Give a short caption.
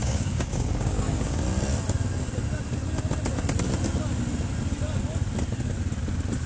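Trials motorcycle engine running at low revs.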